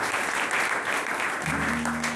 small crowd applause 01
About 50 people clapping and applauding in a small venue.